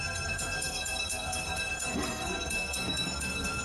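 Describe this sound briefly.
Sacramento Northern No. 402 diesel switcher locomotive's engine running steadily.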